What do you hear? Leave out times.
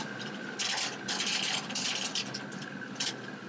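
A boat's engine running steadily.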